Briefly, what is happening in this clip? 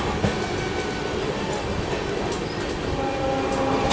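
Passenger train coach running along the track, heard from the open doorway: a steady rumble of wheels on rail with a faint steady drone.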